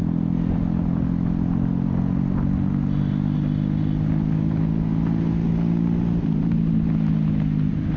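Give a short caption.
Yamaha Taurus underbone motorcycle's single-cylinder four-stroke engine running at a steady cruising speed.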